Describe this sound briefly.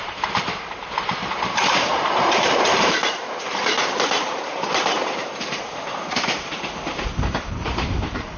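A train passing close by, its wheels clicking over the rail joints.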